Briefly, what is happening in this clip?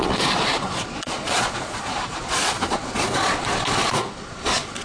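Handling noise as a graphics card is worked out of its anti-static foam packing: scraping and rustling against the foam with scattered clicks.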